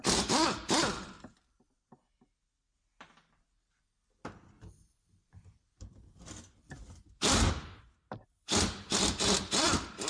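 Pneumatic impact wrench running in short bursts, loosening the nuts that hold the turbocharger to the cast-iron exhaust manifold. There are two bursts right at the start, then a short loud one and a longer run in the last few seconds, with quieter clanks of metal parts being handled in between.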